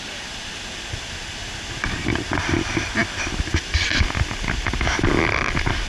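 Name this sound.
waterfall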